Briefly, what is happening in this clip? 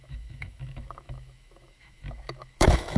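Underwater scuba diving sounds.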